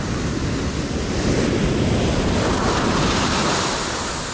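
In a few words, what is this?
ocean waves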